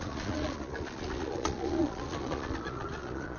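Racing pigeons cooing, several low coos overlapping, with one sharp click about one and a half seconds in.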